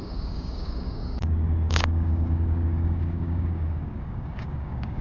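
A vehicle engine running with a steady low hum that swells for a couple of seconds, and a sharp click about two seconds in.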